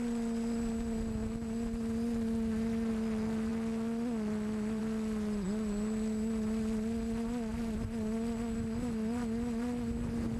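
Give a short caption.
Multirotor drone's motors and propellers buzzing steadily, heard through its own onboard camera with wind noise, the pitch wavering slightly as it manoeuvres.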